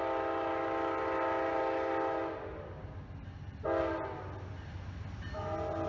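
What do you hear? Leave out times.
Amtrak GE P42DC diesel locomotive's air horn sounding the grade-crossing signal as the train approaches.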